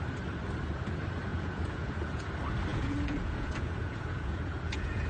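Cockpit noise of a Boeing 747 at touchdown in a strong crosswind: a steady low rumble, with a few sharp rattles and clicks as the flight deck shakes.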